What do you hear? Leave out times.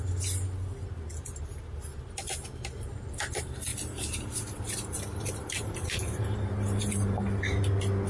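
Small scattered clicks of a screwdriver working the side screws out of a laptop LCD panel's frame, over a low steady hum.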